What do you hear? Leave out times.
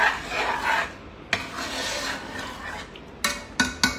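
Metal ladle stirring and scraping through thick lentils in an enamelled cast-iron pot, a rasping sound in uneven strokes.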